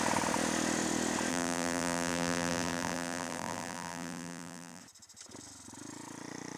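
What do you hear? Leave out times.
Honda MSX125's single-cylinder four-stroke engine running at a steady cruise.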